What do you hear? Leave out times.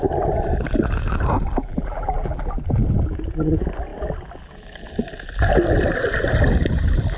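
Muffled underwater noise from a camera held below the surface.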